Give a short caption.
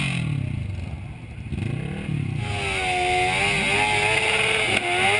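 Sport motorcycle engines revved hard again and again, the pitch shooting up and dropping back in quick blips.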